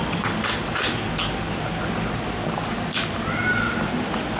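Close-up mouth sounds of a person eating rice and curry by hand: a few sharp wet lip smacks and clicks while chewing, the loudest about a second in.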